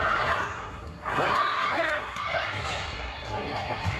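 Indoor volleyball play echoing around a gymnasium: shouting voices over ball hits and court sounds. The noise swells at the start and again about one and a half seconds in.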